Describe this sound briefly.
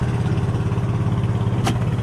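Boat engine running steadily at an even pace, with a few sharp clicks from the fish being handled.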